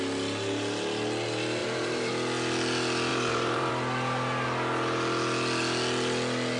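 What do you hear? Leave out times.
Dodge 318 V8 in a Jeep DJ-5 postal truck running at low revs.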